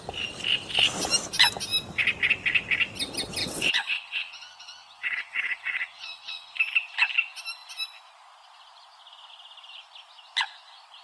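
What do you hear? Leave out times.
Frogs and birds calling at a pond's reed bed.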